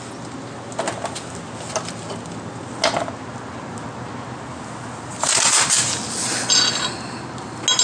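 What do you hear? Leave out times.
Metal clinks and clanks from a Chevrolet Tracker's removed steel brake and clutch pedal assembly being handled and its pedals worked for inspection. There are scattered light clicks.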